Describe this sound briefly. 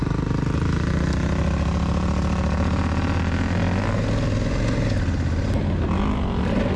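Honda Africa Twin's parallel-twin engine running as the bike is ridden, its pitch rising and falling with the throttle.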